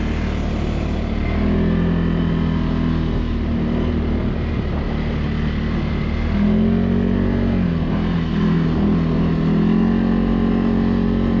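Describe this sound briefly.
CFMOTO CForce 1000 ATV on Camso snow tracks, its V-twin engine running under way, the pitch rising and falling again and again as the throttle is worked.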